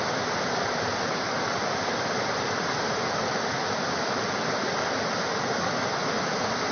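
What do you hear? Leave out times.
Water rushing steadily over rocks in a small cascade into a pool.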